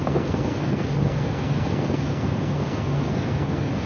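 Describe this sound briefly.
A moving boat's engine running with a steady low hum, under wind buffeting the microphone and the wash of water from the boat's wake and the choppy sea.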